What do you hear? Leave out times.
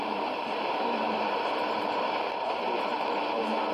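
Sony ICF-2001D shortwave receiver tuned to a weak AM signal on 6100 kHz: steady heavy static hiss, with faint broadcast audio barely coming through underneath.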